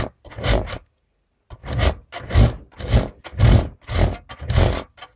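A bar of baby soap scraped up and down a metal box grater in quick, even strokes, about two or three a second, with a short pause about a second in. The soap grates easily.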